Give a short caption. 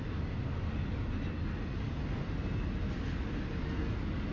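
Norfolk Southern intermodal freight train's container-laden well cars rolling past: a steady rumble of steel wheels on rail, with some clickety-clack.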